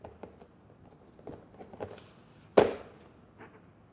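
Red slime being stretched and pressed against a plastic board, making faint sticky clicks and crackles, with one loud slap a little under three seconds in and a sharp smaller click near the end.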